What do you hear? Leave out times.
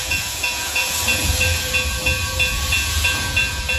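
Morehead & North Fork No. 12, an 0-6-0 steam locomotive, hissing steam steadily over a low rumble.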